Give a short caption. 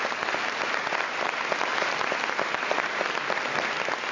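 Audience applauding steadily.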